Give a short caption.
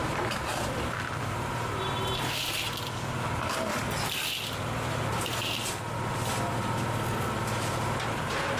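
Coarse rock salt mixed with small stones, scooped from a bucket with a metal bowl and poured into black metal woks: several rattling, hissing pours of grit onto metal. A small engine runs steadily underneath.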